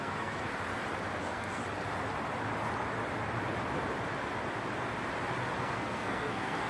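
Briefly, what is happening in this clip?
Steady rumble of city traffic, an even noise with a low hum and no distinct events.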